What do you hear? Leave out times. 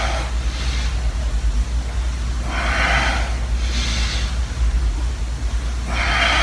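A man breathing, faint.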